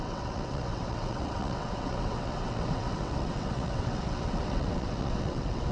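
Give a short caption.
Steady rush of wind over the microphone mixed with longboard wheels rolling on asphalt during a fast downhill run.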